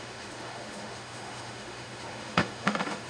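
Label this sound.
scissors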